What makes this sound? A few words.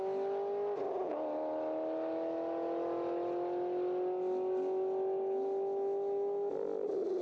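car engine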